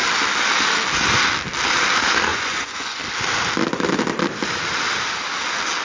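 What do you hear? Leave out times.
Fireworks display going off as a dense, continuous barrage of bangs and crackling.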